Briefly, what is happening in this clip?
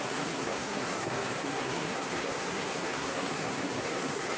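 Spring water gushing steadily from a wooden spout and splashing over rocks.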